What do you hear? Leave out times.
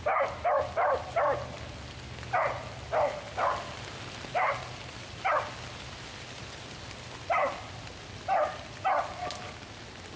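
Beagle hound giving tongue on a cottontail's scent trail.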